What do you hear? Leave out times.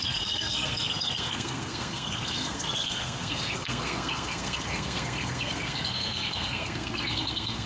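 Outdoor ambience of birds singing.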